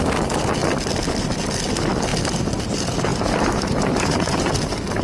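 Wind buffeting a bicycle-mounted camera's microphone while riding, over steady road noise, with a few faint knocks scattered through it.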